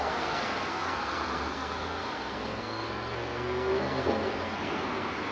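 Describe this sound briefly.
Scania P360 fire engine's five-cylinder diesel idling steadily, under a hiss of passing road traffic.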